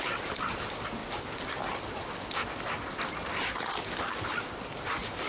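Two black Labrador retrievers play-fighting, making faint, short dog noises in quick irregular bursts.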